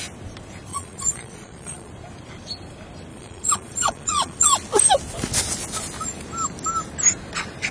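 Bearded Collie puppy whimpering: a quick run of about five short yelps, each falling in pitch, about four seconds in, then a few softer whines.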